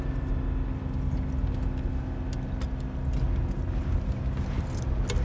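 Landing craft's engine droning steadily, with a few sharp metallic clicks near the end as a metal canteen's cap is worked open.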